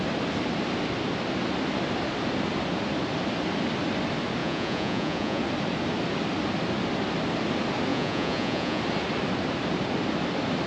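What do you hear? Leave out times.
Steady rush of whitewater from the Niagara River rapids.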